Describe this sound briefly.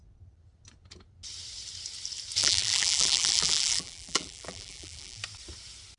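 A knife taps through a thin egg omelette onto a wooden cutting board several times.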